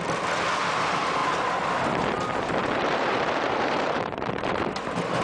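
Loud, steady rush of wind buffeting a phone's microphone as it rides round a Ring of Fire looping carnival ride, with a faint steady whine underneath at times.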